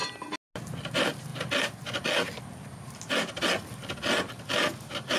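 Coconut flesh being scraped on a hand grater: rhythmic rasping strokes, about two a second, with a short pause midway.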